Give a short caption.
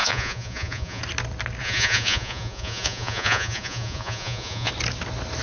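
Scissors snipping through a sheet of paper: a string of irregular cuts with paper rustling.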